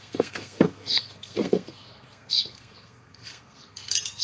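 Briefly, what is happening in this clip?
Scattered clicks and knocks of a screwdriver and hands working in a scooter's battery compartment.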